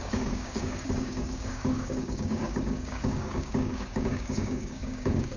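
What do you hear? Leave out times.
Semolina, cardamom and dry fruits sizzling as they roast in ghee in a steel pot, with a spatula stirring and scraping against the metal in irregular strokes.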